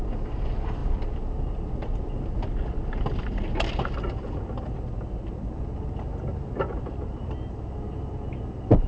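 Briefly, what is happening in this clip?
Jeep Grand Cherokee crawling slowly over a rocky trail, heard inside the cabin: a steady low engine and drivetrain rumble with cabin rattles.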